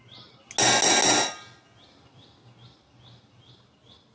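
A metal spoon strikes the stainless steel mixing bowl three times in quick succession about a second in, a loud ringing clink. Faint short bird chirps repeat about twice a second behind it.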